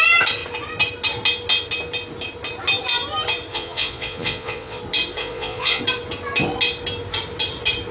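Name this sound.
hammer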